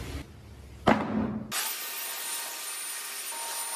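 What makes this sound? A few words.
power tool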